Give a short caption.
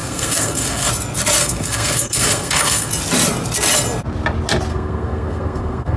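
A spatula scraping and stirring dry crushed eggshells in a grill pan as they roast.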